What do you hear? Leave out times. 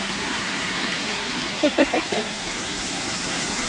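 Steady rush of water spilling over a low stone weir.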